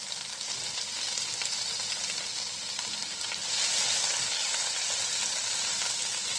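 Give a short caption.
Baby bok choy (pechay) sizzling as it stir-fries in hot oil in a pan, with a spatula stirring and turning the leaves.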